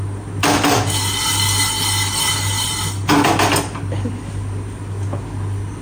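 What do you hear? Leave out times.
Frying pan of dry-roasting spice seeds knocked and shifted on a gas stove's steel pan support.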